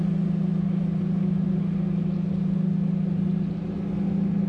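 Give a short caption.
Boat's outboard motor running steadily at speed, with wind and water noise.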